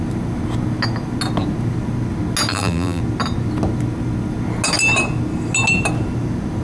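Small espresso demitasse cups clinking against each other as they are handled: a few sharp, ringing clinks in small clusters, the loudest about two and a half and five seconds in, over a low steady hum.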